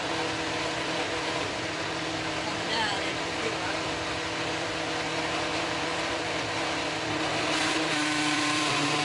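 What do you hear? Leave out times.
Ninja personal blender running, blending a fruit-and-milk smoothie in its push-down cup.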